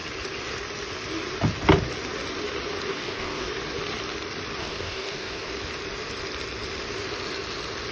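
Dried aubergine, onion and hulled wheat frying with tomato paste in a metal pot, a steady sizzle as they are stirred with a wooden spoon. Two sharp knocks about one and a half seconds in.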